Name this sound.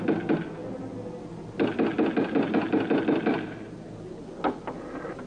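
knocking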